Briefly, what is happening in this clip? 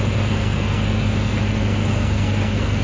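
Van's RV-6 light aircraft heard from inside the cockpit, its piston engine running at low power on short final.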